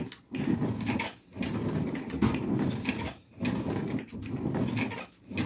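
Ab roller wheel rolling back and forth across a tiled floor: a low rumble in strokes of about a second each, with a brief pause each time the wheel reverses direction.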